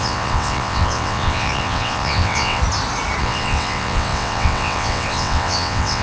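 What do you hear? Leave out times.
Small birds chirping and singing over a steady low outdoor rumble.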